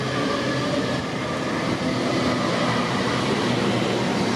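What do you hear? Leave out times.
GWR Class 802 bi-mode train running into the platform.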